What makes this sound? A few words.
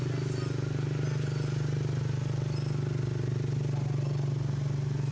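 engine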